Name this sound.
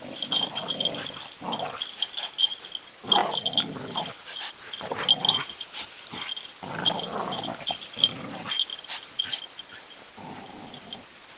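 dog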